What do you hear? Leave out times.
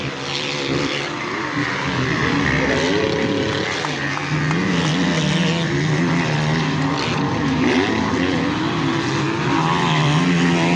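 Motocross bikes' engines revving as they race around the track, several at once, rising and falling in pitch as the riders work the throttle.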